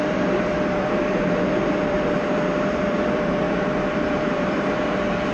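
Steady mechanical rumble with a thin, steady high tone that starts just after the beginning and holds throughout.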